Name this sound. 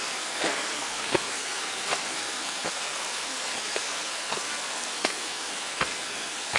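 footsteps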